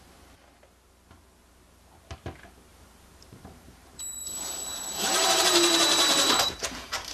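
Power drill running as it drives a screw into a drawer pull: it starts about three and a half seconds in with a steady whine, runs louder for about a second and a half, then stops. A couple of light knocks from handling come before it.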